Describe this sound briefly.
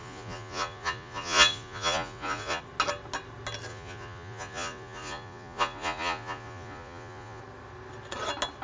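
Flux-core weld bead on a steel plate being cleaned of slag between passes, metal scraping on metal.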